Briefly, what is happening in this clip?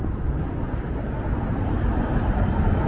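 City street traffic.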